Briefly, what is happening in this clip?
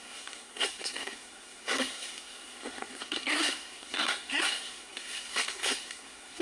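Long-poled sickle (egrek) cutting into oil palm fronds high in the crown.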